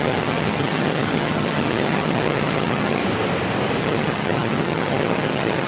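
Small waterfall cascading over boulders into a pool: a steady rushing of water.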